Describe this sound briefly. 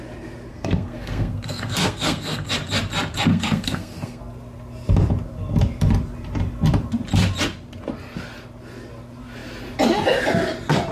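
Cordless drill/driver driving the screws of a dimmer switch cover plate: several short runs of rapid clicking.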